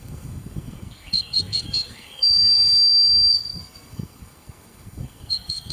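Dog-training whistle: a run of four quick toots, then a single long, loud blast, then four more quick toots near the end. The long blast is the sit command; the quick toots are the recall that brings the dog in.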